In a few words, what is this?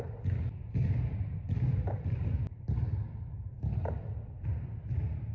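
basketball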